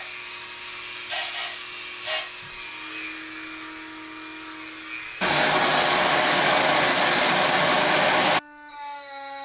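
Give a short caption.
Dremel rotary tool running with a steady whine, grinding down an angle on the metal landing gear bracket in five short spells.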